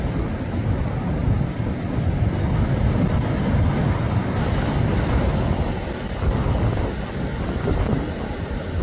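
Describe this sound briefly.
Rough sea surf breaking and washing against a rocky shore, with strong gusty wind buffeting the microphone in a low rumble that swells and falls.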